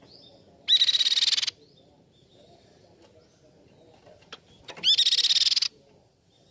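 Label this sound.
babbler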